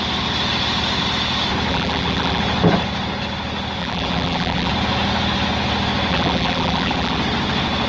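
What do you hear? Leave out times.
A large belt-driven sawmill band saw runs steadily while a long log is fed through it, sawing the timber. Its steady high whine runs over the machine's drone, with two brief knocks.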